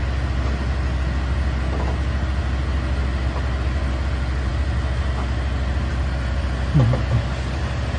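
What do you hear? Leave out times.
Propane-powered school bus engine idling with a steady low hum.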